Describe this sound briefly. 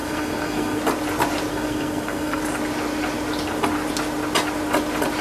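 A skewer clicking and tapping irregularly against a small cup and the soap mold as mica mixed in oil is dipped out and drawn over raw soap, over a steady low hum.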